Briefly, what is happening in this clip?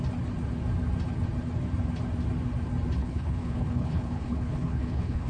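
Vibration plate exercise machine running under a standing user: a steady low hum and rumble with one constant tone throughout.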